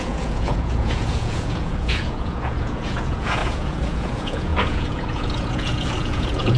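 Water trickling and bubbling in an aerated live-bait tank over a steady low hum, with a few light clicks and a short thump near the end.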